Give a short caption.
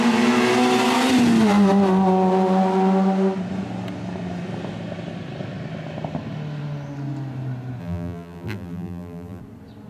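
Small hatchback race car's engine revving hard, its pitch climbing and dropping again and again as it shifts and lifts through the slalom course.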